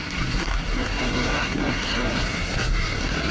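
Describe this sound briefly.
Motocross bike engine revving and easing off as it races around a dirt track, heard from the bike itself with heavy wind noise on the microphone.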